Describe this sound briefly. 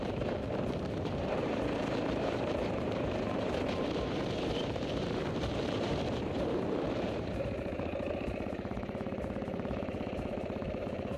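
Trail dirt bike engine running steadily while the bike rides a gravel track, with wind rushing over the microphone.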